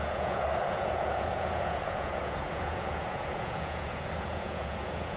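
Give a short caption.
Four-engine turboprop of a Lockheed Martin C-130 Hercules at takeoff power on its takeoff roll: a loud, steady drone of engines and propellers with a deep rumble underneath.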